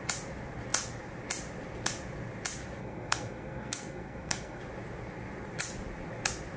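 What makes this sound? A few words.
clicking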